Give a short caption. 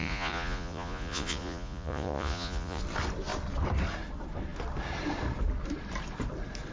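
Wind and water around a small boat, with scattered knocks and thumps as a fish is netted and swung aboard in a landing net.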